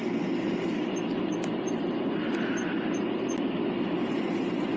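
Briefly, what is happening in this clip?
Steady low rumbling noise, even and unbroken.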